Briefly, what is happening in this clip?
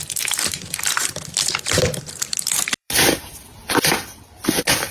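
Hands squeezing and kneading slime in a bowl, giving dense runs of wet crackles and pops close to the microphone.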